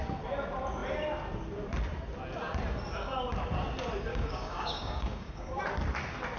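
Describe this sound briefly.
Basketball game play on a hardwood court in a large gym hall: the ball bouncing again and again as it is dribbled, with players calling out to each other throughout.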